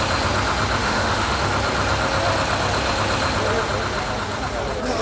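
Steady low engine rumble heard from inside a moving bus cabin, with faint voices of other passengers now and then.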